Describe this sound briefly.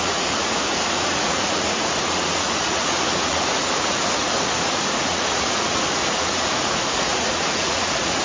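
Waterfall pouring.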